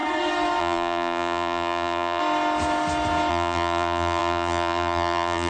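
Arena goal horn blowing one long, steady, loud blast that cuts off just before the end, with a low rumble joining underneath about halfway through.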